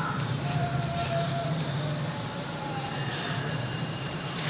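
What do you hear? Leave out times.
A steady high-pitched drone of insects, with faint scattered scratches of chalk on a blackboard as a line is written.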